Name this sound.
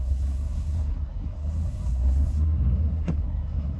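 car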